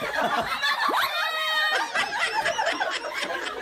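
Several people laughing and shrieking at once, with a sharp rising squeal about a second in that turns into a high held cry.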